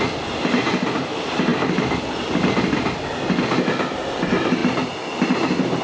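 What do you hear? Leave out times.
A JR Freight Class EF210 electric locomotive hauling a container freight train passes through at speed.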